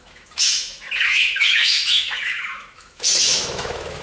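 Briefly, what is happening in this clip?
Budgerigars chattering and chirping continuously in quick warbled bursts. Three louder, fuller bursts stand out, spread through the stretch.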